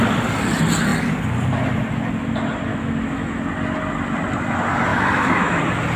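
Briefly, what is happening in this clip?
Road traffic: motor vehicles, including a truck and an SUV, driving past one after another on a city road, each swelling and fading, with a low engine hum.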